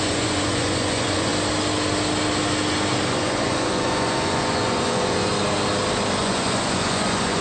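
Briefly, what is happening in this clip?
Wood-Mizer LT70 band sawmill running steadily as its sawhead travels along a Kentucky coffee tree cant, the band blade cutting a board off it.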